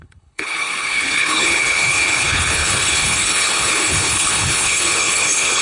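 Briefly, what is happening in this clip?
Electric power saw running steadily through a wooden board for a long straight cut, its motor whine wavering slightly under load.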